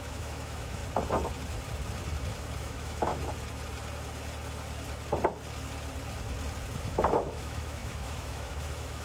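Portable band sawmill's engine idling steadily between cuts. Four short wooden knocks about two seconds apart come as sawn boards are flipped over on the mill bed.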